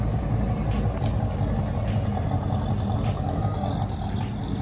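Engine and exhaust of a lowered square-body pickup truck rumbling steadily at low speed as it pulls away.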